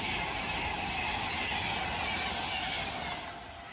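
Class 390 Pendolino electric train passing at speed: a steady rush of wheels on rail and air with a faint steady whine, dying away about three and a half seconds in as the last carriages go by.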